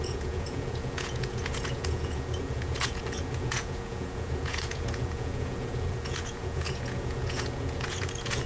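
A 3x3 speed cube being turned rapidly by hand: a quick, irregular run of plastic clicks and clacks as the layers snap round, several a second, over a steady low hum.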